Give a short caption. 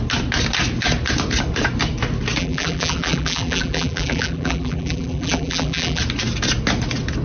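Tarot cards being shuffled by hand: a continuous run of quick, irregular card clicks.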